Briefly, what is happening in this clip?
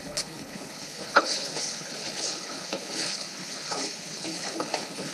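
A spoon stirring and scraping a dry mixture in a clay pot.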